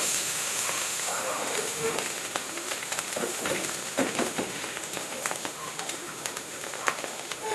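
Egg dosa sizzling on a hot dosa tawa just after being flipped, its egg side now frying against the pan, a steady crackling hiss. A few sharper clicks from the metal spatula against the dosa and pan come about halfway through.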